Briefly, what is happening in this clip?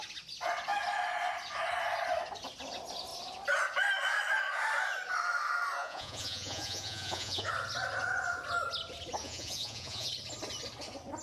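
Gamecock roosters crowing again and again.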